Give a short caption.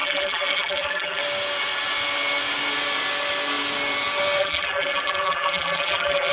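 Electric chainsaw running and cutting into cave ice.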